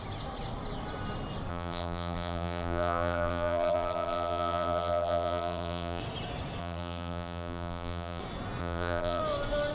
Jhokan Bagh, Jhansi, Uttar Pradesh, Inde - Atmosphere of Jhansi after the sunset